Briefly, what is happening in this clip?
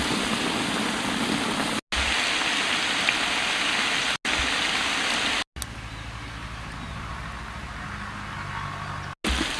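Meat sizzling and bubbling in a wok: a steady hiss, broken off abruptly several times by edits between shots.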